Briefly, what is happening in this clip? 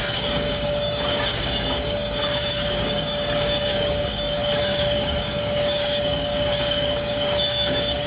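Bissell 3-in-1 Turbo corded stick vacuum running with a steady motor whine.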